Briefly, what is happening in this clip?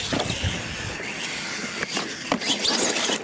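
Radio-controlled monster truck driving on dirt: its motor whines up and down in pitch as the throttle is worked, with tyres scrabbling and a few sharp crunches from the chassis and wheels.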